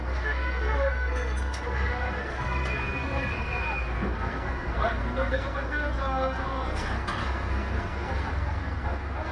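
Indistinct voices talking over a steady low rumble of street traffic.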